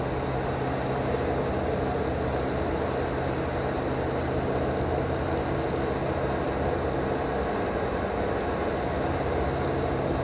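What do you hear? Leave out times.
CSA PS28 Cruiser's Rotax 912 flat-four engine and propeller running steadily in flight, heard inside the cockpit with the rush of air over the canopy.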